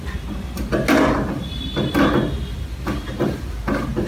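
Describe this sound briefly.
A handful of knocks and rattles from a chair being jostled as a small child wipes it down with a cloth.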